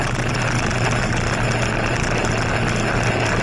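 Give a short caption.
Scooter engine running under way.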